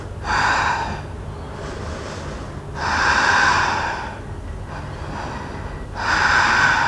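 A woman breathing audibly while holding a yoga bridge pose: three slow breaths of about a second each, roughly three seconds apart.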